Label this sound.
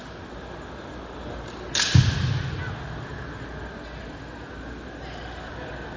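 kendo strike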